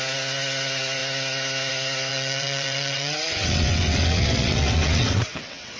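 Two-stroke chainsaw running at a steady high pitch, then dropping in pitch and getting louder and rougher as it bites into a big fallen tree trunk under load. It cuts off suddenly near the end, followed by quieter noise and a couple of sharp cracks.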